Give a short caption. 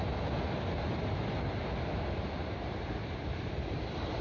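Pacific surf breaking on a sandy beach.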